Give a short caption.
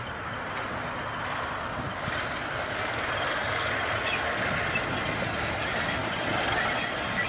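Diesel switcher locomotive rolling along the track, its wheels squealing against the rails in long, high, slightly wavering tones over a steady rumble.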